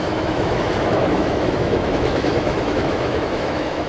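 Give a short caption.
BNSF intermodal freight train's cars, double-stack container cars and trailer-carrying flatcars, rolling past on the rails: a steady noise of wheels running on track.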